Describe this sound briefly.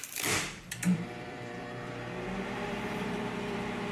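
Microwave oven being started: a few keypad clicks and one short beep.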